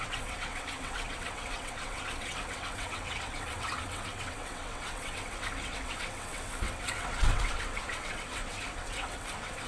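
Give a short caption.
A wire whisk stirring milk pudding as it cooks in a steel pot, with the liquid sloshing.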